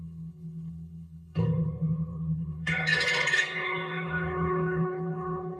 Coop Himmelb(l)au railing test, Vienna
testing the metal railing on a Coop Himmelb(l)au building in Vienna
Vienna, Austria, 7 August 2011